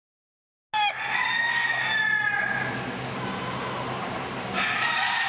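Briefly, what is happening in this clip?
Fighting roosters crowing.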